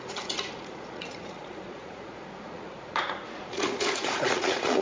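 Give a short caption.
A few faint clicks of ice cubes going into a steel pot.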